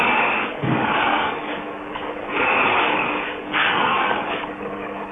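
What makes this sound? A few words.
breathing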